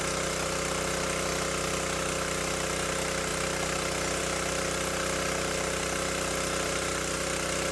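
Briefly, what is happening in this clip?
Small engine-driven water pump running steadily, with water gushing from its discharge hose.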